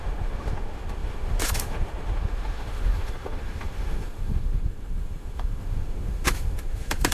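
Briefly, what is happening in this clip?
Pickup truck driving on a rough dirt road.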